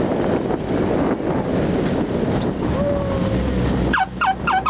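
Engine and gravel-road rumble inside a moving car, then a vehicle horn tapped four times in quick succession about three and a half seconds in, greeting an oncoming bus.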